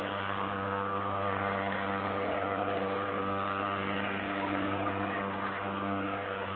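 Thermal fogging machine running with a steady engine drone as it puts out insecticide smoke, easing off slightly near the end.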